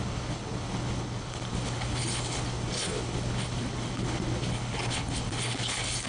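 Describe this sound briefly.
Scattered soft scratchy rustles and brushes.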